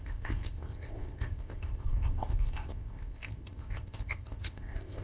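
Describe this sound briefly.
Close-miked chewing of a mouthful of food, with frequent sharp crunches throughout.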